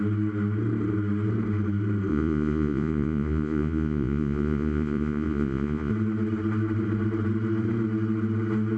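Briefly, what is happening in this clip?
Brushless Tiger motors and propellers of a 6S Iconic-X FPV multirotor in flight, a steady multi-tone buzz that wavers slightly in pitch with throttle, heard from the camera on board the aircraft.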